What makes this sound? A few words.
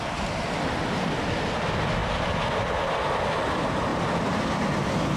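ocean waves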